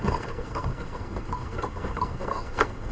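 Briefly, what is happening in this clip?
Small, irregular clicks and scrapes of fingers turning a plastic tilt-adjustment screw into the underside of a plastic portable LED projector, with a couple of louder handling knocks.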